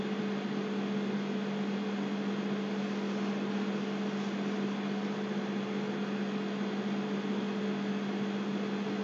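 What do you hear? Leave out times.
Steady electrical hum with a constant hiss beneath it, unchanging throughout.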